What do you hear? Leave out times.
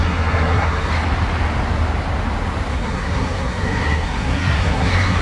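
Road traffic on a city boulevard.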